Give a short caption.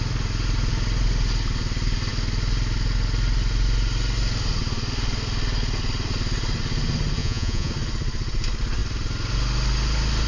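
Honda ATV's single-cylinder engine running as the quad rides along a rough dirt trail, with a heavy low rumble.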